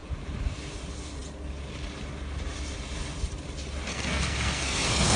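Skis scraping across groomed, packed snow as a skier skids through a turn close by: a hiss that swells over the last couple of seconds, peaks near the end and then falls away. A faint low wind rumble lies under it before that.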